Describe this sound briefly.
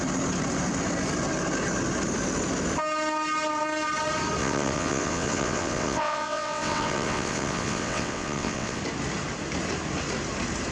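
State Railway of Thailand diesel-hauled passenger train running past, the sound of the engine and the wheels on the rails growing louder as it nears.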